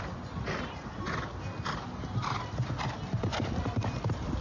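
Hoofbeats of a show-jumping horse cantering on a sand arena, in a steady rhythm of about one and a half strides a second, louder near the end as the horse comes close.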